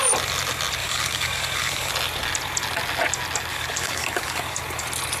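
Nose-mounted electric motor of an RC bird-shaped glider briefly spinning its propeller and winding down, falling in pitch. This is followed by a low steady hum and a few faint ticks.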